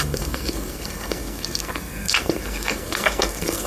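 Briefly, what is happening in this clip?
Close-up eating sounds: a person biting into a toasted tombik doner in grilled bread and chewing it with crunches.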